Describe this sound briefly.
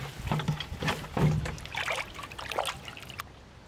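Hands swishing cut fish pieces around in water in a steel bowl, washing them, with irregular splashes and sloshes.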